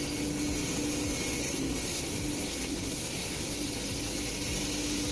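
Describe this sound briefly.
Steady machinery noise of a knit-dyeing factory floor: a loud, even rushing noise with a constant hum running through it.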